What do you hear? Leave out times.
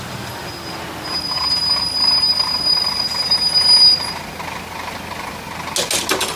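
Sounds of a railway level crossing with its warning lights on and its half-barriers lowering, the train not yet arrived.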